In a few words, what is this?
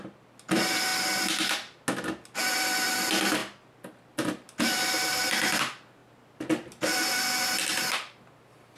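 electric screwdriver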